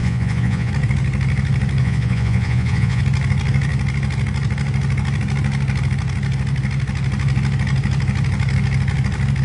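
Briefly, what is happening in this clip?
Rat rod engine running loud through open side exhaust pipes that are spitting flames, held at steady revs.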